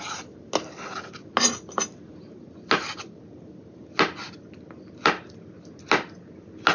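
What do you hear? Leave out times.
Kitchen sounds from food preparation.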